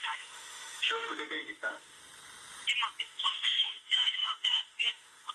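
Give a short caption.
A person talking almost without pause. The voice sounds thin and tinny, lacking low tones, like speech heard over a phone line.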